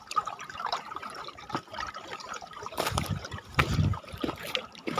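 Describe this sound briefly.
Shallow mountain stream trickling over stones between sheets of ice, with small clicks through it. Irregular bursts of low rumble come and go.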